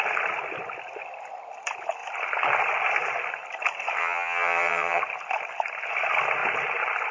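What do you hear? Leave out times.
Stand-up paddleboard paddle strokes.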